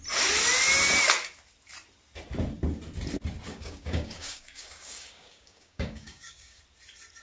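Ozito cordless drill driver runs for about a second, backing out the screws that hold the hole saw jig to the plasterboard ceiling. It is followed by a few seconds of irregular knocks and scraping as the jig is worked out of the hole, and a single click near the end.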